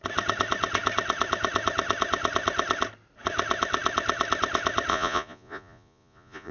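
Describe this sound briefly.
Airsoft M60 light machine gun replica firing long full-auto bursts, a rapid, even mechanical rattle of shots.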